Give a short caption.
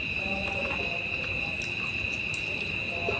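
Crickets chirring in a steady, unbroken high-pitched drone, with a few faint crackles as crisp puffed puri bread is handled.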